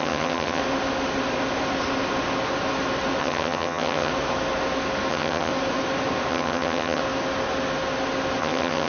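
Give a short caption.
Friction stir welding machine running steadily: a constant mechanical hum with a few steady tones over even noise.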